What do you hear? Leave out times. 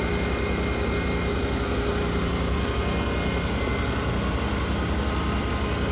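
A steady machine drone that runs on without a break.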